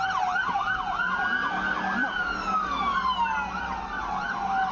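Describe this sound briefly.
Police car sirens.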